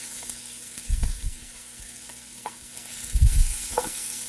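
Diced carrots, onions and celery sizzling in hot olive oil in a metal pot while a wooden spoon stirs them, with light clicks of the spoon against the pot. Two dull low thuds come through, about a second in and more loudly about three and a half seconds in.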